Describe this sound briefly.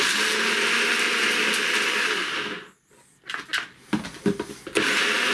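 Clicks and knocks of a NutriBullet's plastic cup and blade unit being handled and fitted together.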